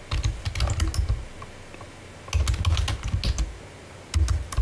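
Typing on a computer keyboard in three short runs of keystrokes, with brief pauses between them.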